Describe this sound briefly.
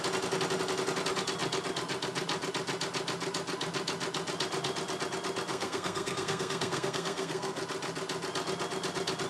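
CNY E900 computerised embroidery machine stitching a test design: a rapid, even needle clatter over a steady motor hum.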